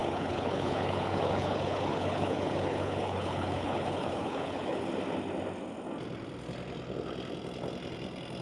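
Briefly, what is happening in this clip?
Light airplane's Lycoming IO-360 four-cylinder engine and propeller running as the plane taxis.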